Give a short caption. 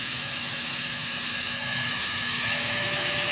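Stick (arc) welding on a steel motorcycle exhaust pipe joint: a loud, steady hiss of the burning arc.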